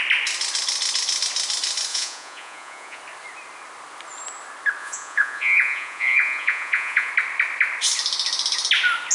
Exotic sounding bird recorded very close with good sound quality
A bird, probably nightingale or some thrush, but I am not an ornithologist to say for sure. Thanks, God bless :)